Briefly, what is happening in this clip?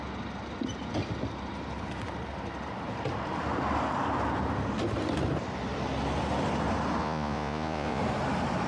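Scania P320 refuse truck running at the kerb, with scattered sharp knocks and clatter as wheelie bins are handled at its rear bin lift.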